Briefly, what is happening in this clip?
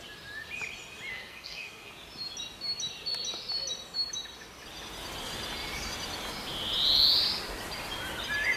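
Wild birds singing.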